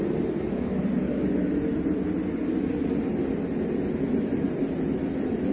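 Steady hum and whir of running machinery, even throughout with no rhythm or sudden knocks.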